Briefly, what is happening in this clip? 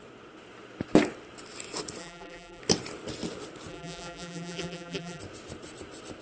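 Handling and cleaning of disassembled metal Nikki carburetor parts.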